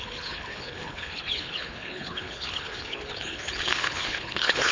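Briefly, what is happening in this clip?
Birds chirping and calling all through, with a high pulsing trill at times.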